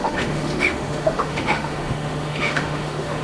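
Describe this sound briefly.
Birds calling in short, irregular cries over the steady low hum of the boat's engine idling.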